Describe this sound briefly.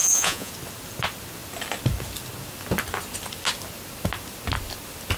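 Cat teaser wand being flicked and tapped about, giving about a dozen sharp, irregular taps and clicks.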